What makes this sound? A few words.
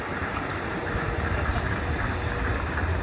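monorail train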